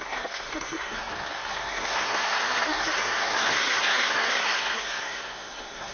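Seawater splashing and lapping around a dog swimming in the shallows, with small scattered splashes; the water noise swells about a third of the way in and fades again.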